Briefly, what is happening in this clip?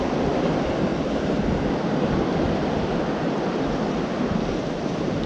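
Steady wind buffeting the microphone over the sound of sea water washing against a concrete pier.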